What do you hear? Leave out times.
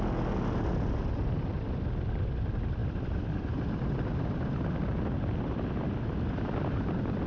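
Paramotor engine and propeller running in flight, heard from the pilot's seat.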